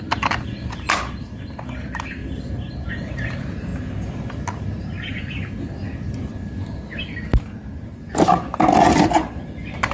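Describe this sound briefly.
Plastic clicks and clatter of AA batteries being pressed into a toy car's battery compartment and the compartment cover being fitted and snapped shut.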